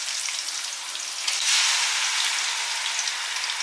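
Oil sizzling and crackling under frying onions, whole spices and herbs as onion-ginger-garlic paste is tipped into the pot; the sizzle swells about one and a half seconds in.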